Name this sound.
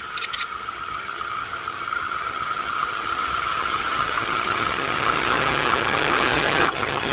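freight train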